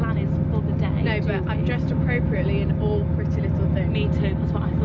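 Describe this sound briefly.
Steady low hum and rumble of a moving train, heard from inside the passenger carriage, under people talking.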